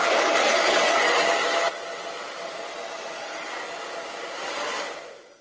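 Handheld hair dryer blowing, a steady rush of air with a faint motor whine. About one and a half seconds in it drops abruptly to a quieter level, then dies away near the end.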